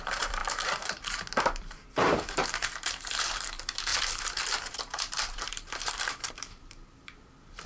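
Clear plastic wrapper on a pack of trading cards being torn open and crinkled by hand, with one louder crack about one and a half seconds in; it goes quieter near the end.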